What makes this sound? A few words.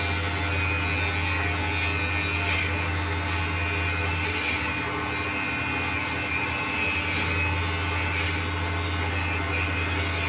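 hair clippers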